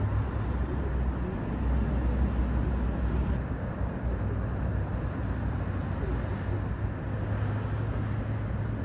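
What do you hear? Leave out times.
Steady city street traffic: the mixed hum and low rumble of many cars and buses on a busy multi-lane road.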